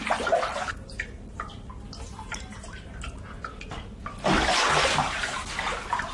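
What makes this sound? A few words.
water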